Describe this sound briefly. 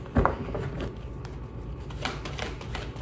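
A tarot deck being shuffled overhand by hand.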